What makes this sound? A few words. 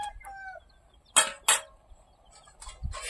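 rooster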